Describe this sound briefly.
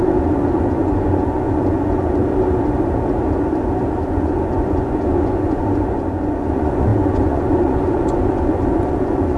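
Steady road and tyre noise of a car driving at an even speed, a constant low rumble and hum with a few faint ticks.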